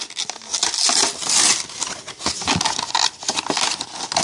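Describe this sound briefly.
Plastic blister packaging and its cardboard backing being torn open and crinkled to free a diecast toy car: irregular scratchy tearing and crackling in stop-start bursts.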